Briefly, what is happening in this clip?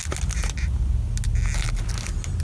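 Foil wrapper of a Pokémon TCG booster pack crinkling as cards are handled.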